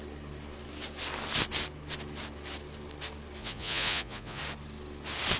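Electric fan motor humming steadily, with bursts of close rustling handling noise on the phone's microphone three times and a short thump near the end as the phone is moved.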